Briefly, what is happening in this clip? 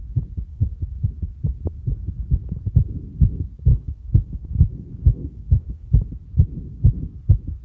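Fast heartbeat recorded at the cardiac apex.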